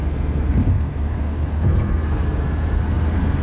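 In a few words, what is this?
rumble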